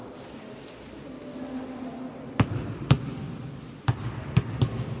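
A ball bouncing on a hard floor: a handful of irregular thumps starting about halfway through, the loudest two close together.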